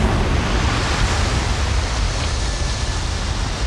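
Glacier ice front calving and collapsing into the sea: a steady, deep rumble under a hiss of falling ice and spray.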